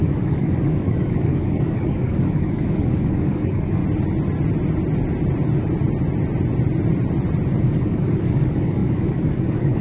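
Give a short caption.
Jet airliner cabin noise at cruise altitude: a steady, loud, low rumble of engines and airflow that does not change.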